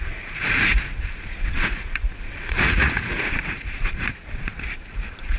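Footsteps scuffing and crunching on a loose, stony mountain path, irregular clicks of boot on rock, over a low rumble of wind on the microphone.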